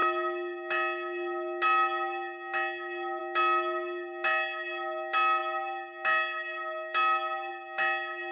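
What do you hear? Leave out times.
A single church bell swinging and rung by hand with a rope.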